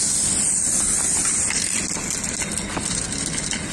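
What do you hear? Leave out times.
Small toy helicopter's electric motor and rotors running, a steady high hiss over a low buzz.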